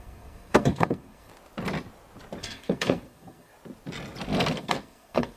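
Metal chimney cap being wrenched and knocked against the top of a stovepipe to work it off its crimped fitting: about half a dozen separate clunks and scrapes of metal.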